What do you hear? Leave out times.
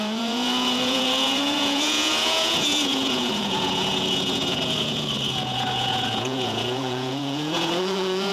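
Drift car's engine heard from inside the cabin, revs climbing and dropping repeatedly as the car is driven sideways, with tyre squeal over it.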